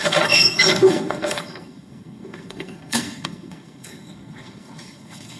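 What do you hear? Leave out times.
Wooden lottery drum being handled.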